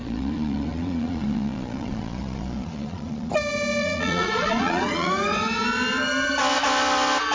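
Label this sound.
fire truck siren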